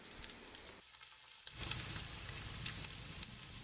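Sliced onions and garlic sizzling as they fry in hot oil and ghee in a stainless steel pot. The sizzle gets louder about two seconds in.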